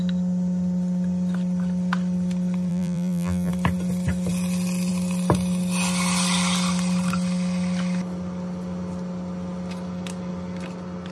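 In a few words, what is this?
induction cooktop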